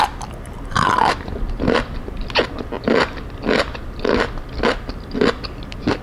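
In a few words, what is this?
chewing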